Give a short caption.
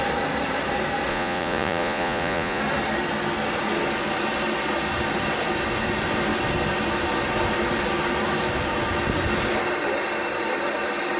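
Small steam tank locomotive standing at a platform with a loud, steady hiss of escaping steam.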